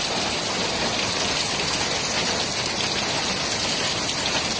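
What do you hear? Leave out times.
Heavy rain falling steadily on a flat concrete rooftop, an even hiss of drops with no letup.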